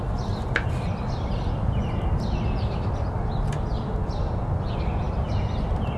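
Small birds chirping repeatedly in short, quick downward notes over a steady background hiss, with one sharp click about half a second in.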